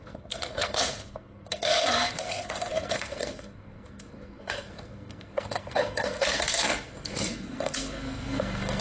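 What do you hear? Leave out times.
Utility-knife blade cutting into a thin aluminium drink can: a run of irregular sharp metallic clicks, short scrapes and crinkles as the blade punctures and slits the can wall.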